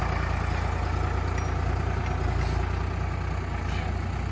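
Sonalika DI 60 tractor's diesel engine running steadily as it pulls a loaded soil trolley past.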